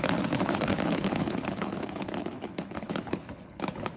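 Aerial fireworks: a sharp bang at the start followed by a dense crackle of many small pops that thins out and fades over a couple of seconds, then a second short flurry of crackles about three and a half seconds in.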